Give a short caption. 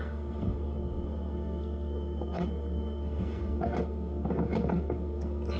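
An acrylic dice baffle being handled and shifted on the wooden rim of a backgammon board.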